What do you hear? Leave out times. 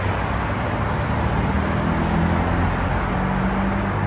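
Steady road traffic noise at a busy junction.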